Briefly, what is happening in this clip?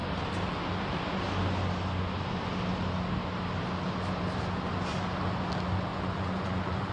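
Steady city street background: traffic noise with a constant low hum and no sharp events standing out.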